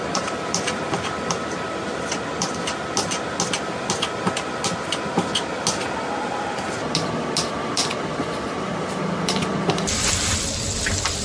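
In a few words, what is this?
knife chopping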